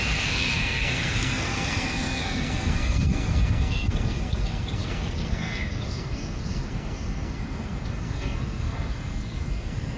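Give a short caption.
Outdoor roadside ambience.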